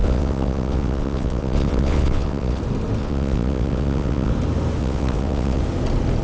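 Car driving, heard from inside the cabin: a steady low rumble of engine and tyre noise, with a brief knock about one and a half seconds in.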